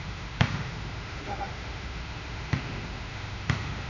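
A basketball bouncing on a concrete court: three separate bounces, about half a second in, near three seconds and just before the end, the first the loudest.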